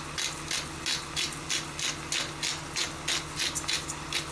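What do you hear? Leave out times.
A black pepper grinder being twisted over the pot.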